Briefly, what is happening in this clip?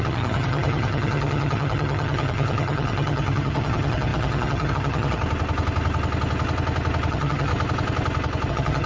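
Small outrigger fishing boat's engine running steadily with a rapid, even beat while the boat is under way.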